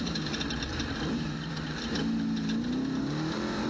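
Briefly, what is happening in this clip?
Trophy truck engine under race throttle, its pitch climbing and dropping again and again as the throttle is opened and lifted, over a steady noisy rush.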